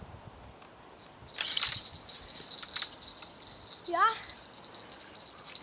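Small bite bell on a fishing rod jingling steadily as a hooked fish pulls on the line, with a louder burst of ringing about one and a half seconds in.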